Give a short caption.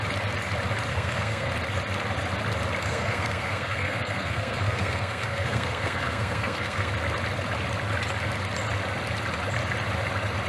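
Steady rushing, bubbling water noise, typical of a flowing stream.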